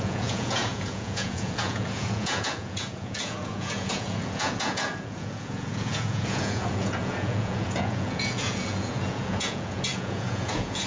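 Metal spatulas clanking and scraping against steel woks as fried rice is stir-fried, with irregular sharp strikes scattered through, over a steady low hum from the gas wok burners.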